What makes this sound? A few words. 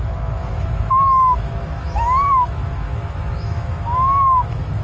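baby monkey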